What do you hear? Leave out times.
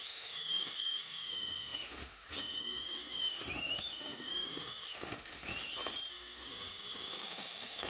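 Air squealing out of an inflatable bunny toy as it is squeezed to deflate it: a high, wavering whistle that bends up and down with the pressure, over the rustle of the plastic being hugged flat.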